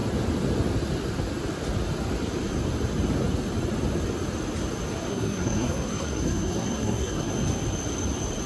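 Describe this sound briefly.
Joetsu Shinkansen E7-series train pulling into the platform: a steady rumble of wheels and running gear.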